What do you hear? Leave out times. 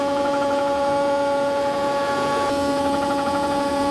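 CNC router cutting a 6061-T6 aluminum sheet on a vacuum hold-down table.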